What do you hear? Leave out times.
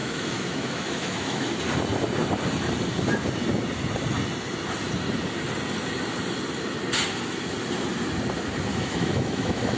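Freight train passing close by.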